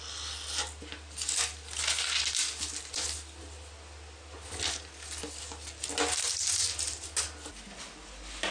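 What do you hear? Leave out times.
Utility knife slicing through a paper pattern along a steel ruler on cardboard.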